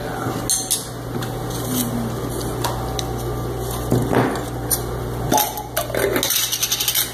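Metal spoon clinking and scraping against a small glass jar, and metal jar lids knocking on a stone counter: scattered sharp clicks, the loudest about halfway through, then a quick run of small clinks near the end.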